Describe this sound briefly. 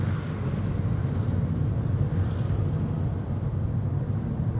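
Steady low rumble of a car being driven, heard from inside the cabin: engine and tyre noise at a constant level.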